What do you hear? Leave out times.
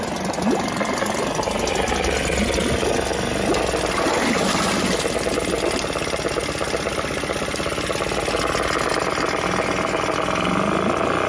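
1990s Mercury 4 hp two-stroke outboard running in a test tank with its cowling off.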